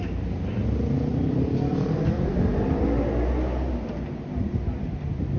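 A road vehicle's engine accelerating in traffic, its note rising for about two seconds over a low rumble that eases off near the end.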